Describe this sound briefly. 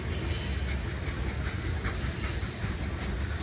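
Freight train of open-top cars rolling past: a steady rumble and rattle of steel wheels on rail.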